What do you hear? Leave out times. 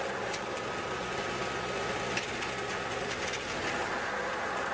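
Engine-driven Christmas tree baler running steadily.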